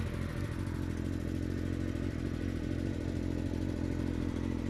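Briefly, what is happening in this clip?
Mini bike's small engine idling steadily.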